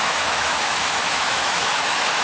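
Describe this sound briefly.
Heavy rain pouring down steadily, a dense, even hiss.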